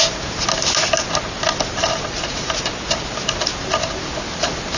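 Irregular small clicks and taps as the detachable antenna of a TP-Link TL-WR741ND Wi-Fi router is handled and fitted back onto its screw connector. The sharpest clicks come a moment in and about a second in, with fainter ones scattered after.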